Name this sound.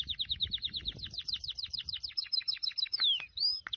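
canary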